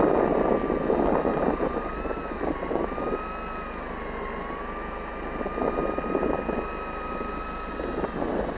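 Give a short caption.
A motor running steadily with a high whine that drifts slightly up and down in pitch.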